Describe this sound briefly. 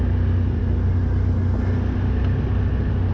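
4x4 vehicle driving off-road, its engine running steadily with a strong low rumble and small rises and falls in engine pitch.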